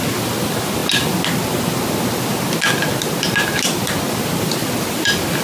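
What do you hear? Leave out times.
Plastic toy tools being handled and clicked together: a scattering of short, sharp clicks and taps at irregular intervals.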